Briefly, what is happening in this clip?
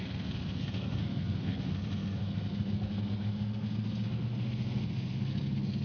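Rear-wheel-drive bomber-class stock car engines running on a dirt oval.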